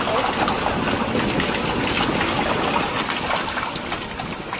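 Water pouring down a borewell casing to recharge the well: a steady gushing with many small splashes.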